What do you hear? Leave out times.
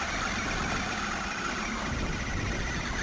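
Tamiya Mad Bull electric RC buggy driving over grass, its small electric motor whining and changing pitch with the throttle.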